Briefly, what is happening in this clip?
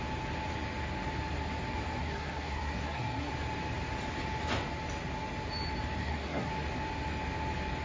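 Steady drone of bakery machinery.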